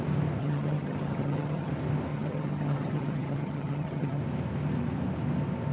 isola giudecca, Venezia VE, Italien - Venice - Vaporetto 4.1
On a Vaporetto taxi boat in the late afternoon on a sunny July evening. The sound of the motor, passengers and water in a refreshing wind.
international ambiences
soundscapes and art spaces
Veneto, Italia, 13 July 2022, 18:30